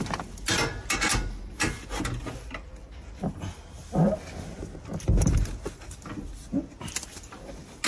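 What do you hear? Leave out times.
Scattered clinks and knocks of sockets and tools against the hybrid battery pack's metal fittings.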